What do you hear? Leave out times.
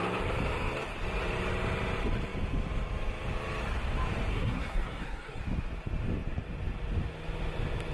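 Motorcycle engine running at a standstill amid traffic.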